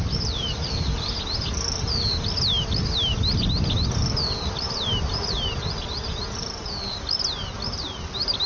ERM fieldwork -Pagari, open field
waiting for a mine explosion
Ida-Virumaa, Estonia, 2 July 2010